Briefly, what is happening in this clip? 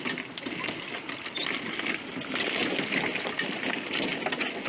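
Tramper electric off-road mobility scooter driving over a rough stony path: its motor whirs under the crunch of its tyres and many sharp clacks and knocks of loose rocks.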